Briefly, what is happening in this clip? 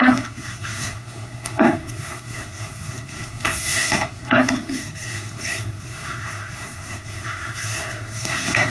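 Hands spreading a chopped-greens filling in a steel tray: soft rubbing and rustling, broken by several sharp clicks and knocks.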